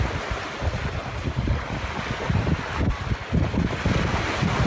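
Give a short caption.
Wind buffeting the microphone in uneven gusts over a steady wash of surf.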